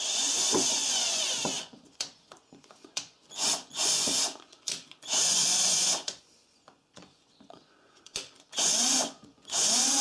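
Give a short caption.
Small electric screwdriver driving screws back into a small-engine carburetor during reassembly.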